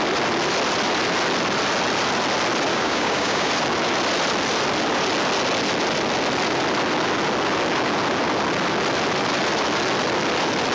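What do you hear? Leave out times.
Motorboat under way.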